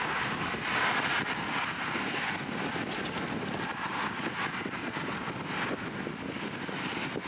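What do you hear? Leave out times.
Jet engines of a Ryanair Boeing 737 running at low power as it taxis, a steady rushing engine noise with wind gusting on the microphone.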